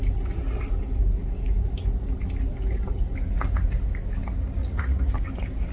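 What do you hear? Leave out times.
A tabby cat eating wet food from a ceramic bowl, with irregular small wet chewing and licking clicks over a steady low hum. The cat is eating again, its appetite back after illness.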